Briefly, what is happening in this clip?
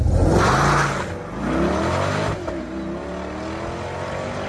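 C8 Corvette's V8 idling.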